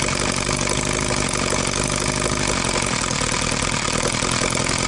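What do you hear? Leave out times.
Holt H75 scale model engine running on Everclear alcohol through a vaporizer carburetor, idling steadily with a rapid, even firing beat.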